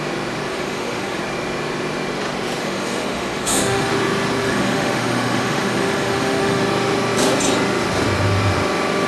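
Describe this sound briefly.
Work train rolling slowly on the track: a steady engine hum under two long stretches of high hissing, scraping noise.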